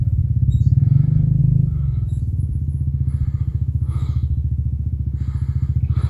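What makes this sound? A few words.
motorcycle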